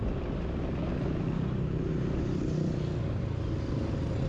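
Motor scooter being ridden through traffic: a steady, loud rumble of engine and road noise with wind buffeting the microphone.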